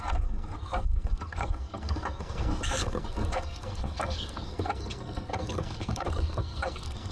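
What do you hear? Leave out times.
Eurasian siskins pecking and hopping at a wooden bird table and seed dish: a scatter of small irregular taps and clicks over a steady low rumble.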